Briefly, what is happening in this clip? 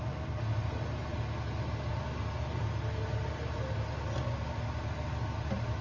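Steady low hum of a portable induction cooktop running under a pan of simmering sauce.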